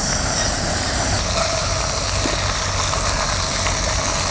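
Cubed potatoes and eggplant frying in oil in a wok: a steady, even sizzle, with a few faint scrapes and taps as a silicone spatula stirs them.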